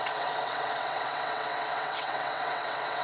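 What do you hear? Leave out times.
A steady machine drone at several fixed pitches, unchanging throughout.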